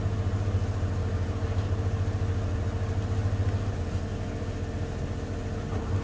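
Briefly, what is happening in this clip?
Panasonic NA-V10FX2LVT 10 kg inverter front-loading washing machine spinning at high speed, set to 1,200 rpm.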